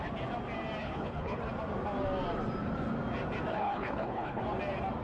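A crowd of people talking and calling out over one another, over a steady background of street and traffic noise.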